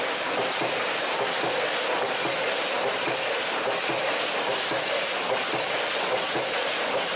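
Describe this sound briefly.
Snack packaging line running, a vertical form-fill-seal bagging machine with a multihead weigher: a steady, loud mechanical clatter of rapid fine clicks over a hiss.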